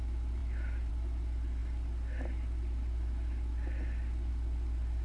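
A steady low hum that never changes, with a few faint, short sounds over it.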